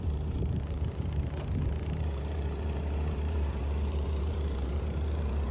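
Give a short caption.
Outboard motor of a small open boat running steadily at cruising speed, a low drone with wind and water hiss over it and a few light knocks.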